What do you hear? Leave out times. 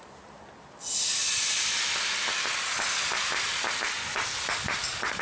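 Crêpe batter hitting a hot, sunflower-oiled cast iron pan.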